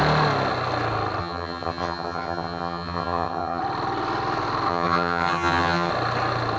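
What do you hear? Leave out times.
Motorcycle engine running at low speed, its pitch rising and falling a few times as the throttle is opened and eased off.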